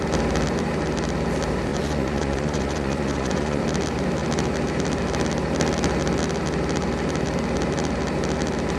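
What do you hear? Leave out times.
Steady diesel idling from the parked semi-trucks, an even low hum that does not change.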